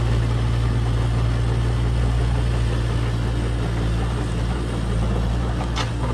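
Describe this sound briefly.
Steady low engine idling drone from an RC cable excavator.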